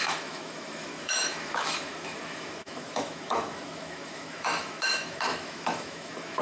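Metal spoon clinking and scraping against a ceramic mixing bowl while stirring peanut butter into powdered sugar to make a crumble topping: about eight sharp clinks at an irregular pace.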